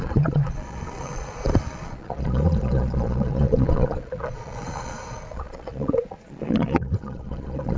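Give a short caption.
Underwater recording of a diver breathing through a scuba regulator.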